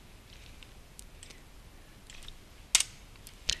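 A few scattered light clicks from a computer mouse and keyboard while a script is being edited, with one sharper click about three seconds in.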